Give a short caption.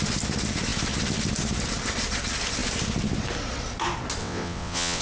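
Sandpaper rubbed by hand over fresh paint on a moped panel, flatting it before polishing: a faint, steady scratchy rubbing.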